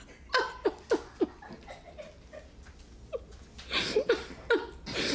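Close-up eating sounds from a saucy chicken wing being bitten and sucked: a run of short wet smacks and squelchy mouth noises, some with a brief voiced 'mm', and a breathier sucking sound near the end.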